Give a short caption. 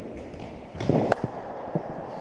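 Indoor cricket nets.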